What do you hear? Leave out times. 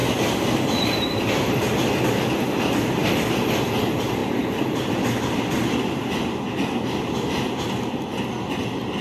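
A long passenger train's coaches rolling past over a steel girder bridge, a steady loud rumble of wheels with clickety-clack over the rail joints.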